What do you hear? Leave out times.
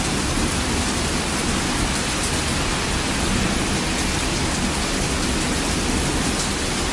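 Steady rain falling, an even hiss of a rainstorm.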